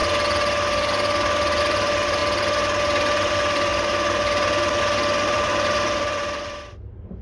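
Mini lathe running under power feed: a steady whirring with a constant whine, stopping abruptly about six and a half seconds in.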